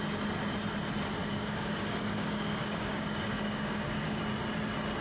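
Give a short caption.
Common rail injector test bench running an injector test, a steady mechanical hum with a constant low tone and hiss.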